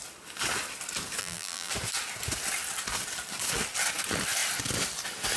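Footsteps crunching in snow, an uneven run of steps coming closer.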